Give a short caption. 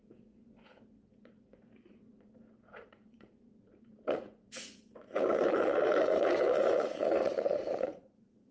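Three long, loud slurps through a plastic straw as the last of a drink is sucked up from the bottom of a foam cup, air and liquid rattling together: the cup is nearly empty.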